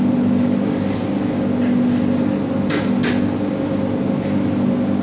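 Steady fan hum from a kitchen appliance, with two sharp clinks about a third of a second apart a little past two and a half seconds in, as a pot lid is handled at the gas stove.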